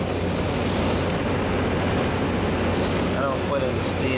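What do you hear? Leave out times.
Frigidaire FHWC253WB2 25,000 BTU wall air conditioner running on cool, its fan giving a loud, steady rush of air over a low hum.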